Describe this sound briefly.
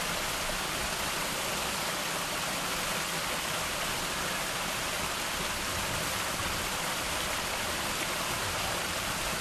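Small garden cascade of water spilling over rock ledges into a shallow rocky stream, a steady even splashing and rushing.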